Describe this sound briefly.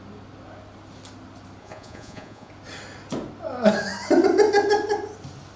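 A man laughing in two bouts.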